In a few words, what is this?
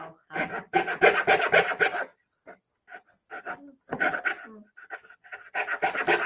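coping saw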